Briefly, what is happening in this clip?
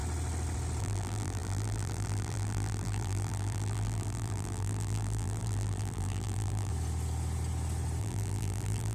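Fendt GT 231 tool carrier's engine running steadily under load at an even pitch while it drives a potato spinner digger, with a steady hiss above it.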